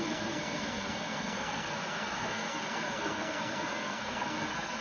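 Handheld canister gas torch burning with a steady, even hiss while it heats a quarter held in its flame.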